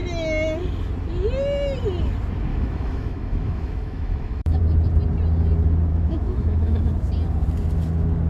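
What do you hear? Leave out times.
Steady low rumble of a car driving along a highway, heard from inside the cabin: engine and tyre noise.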